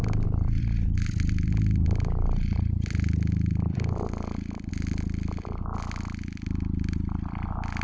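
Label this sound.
cat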